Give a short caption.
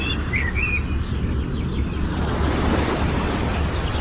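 Outdoor ambience.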